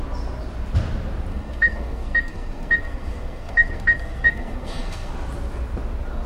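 Cash machine keypad beeping six times, short high beeps as keys are pressed to enter a PIN, over a low steady hum. A soft thump comes about half a second in.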